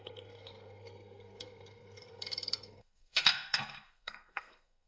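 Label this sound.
drill press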